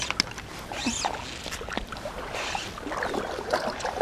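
Water lapping and sloshing close by, with scattered small clicks and rustles from fly line being handled.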